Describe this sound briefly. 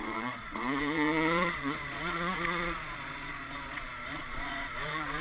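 Dirt bike engine ridden hard over a motocross track.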